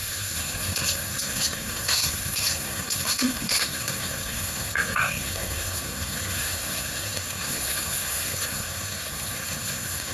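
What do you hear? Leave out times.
Eggplant and tomato sauce sizzling and bubbling in a cast-iron kazan while a metal skimmer stirs it, clicking and scraping against the pot in two clusters of strokes.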